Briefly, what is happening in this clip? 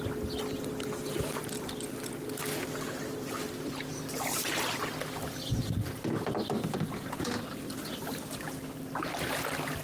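Boat motor running steadily, a low hum of several even tones.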